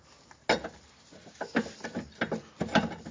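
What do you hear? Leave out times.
Steel parts of a homemade removable tow hitch being handled and fitted: a series of irregular metal knocks and clanks with scraping in between.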